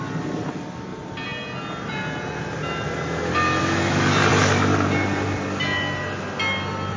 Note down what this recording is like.
Street recording in Amsterdam of the Zuiderkerkstoren church bells carillon playing a tune.